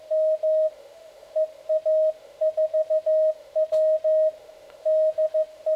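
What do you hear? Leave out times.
A received Morse code (CW) signal from an MTR-3B pocket transceiver, heard through a small loudspeaker: a single steady tone keyed on and off in dots and dashes over faint band hiss. It is another amateur station sending, copied as a signal report and a callsign.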